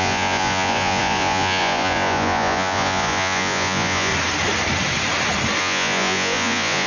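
InterCity 225 express train running through the station at speed: a steady loud rush with wheels clattering on the rails.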